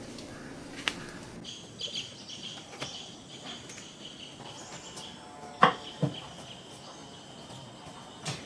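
Knife cutting and peeling the husk off a fresh bamboo shoot on a wooden board: scattered sharp clicks and knocks, the loudest about five and a half seconds in. Birds chirp steadily behind.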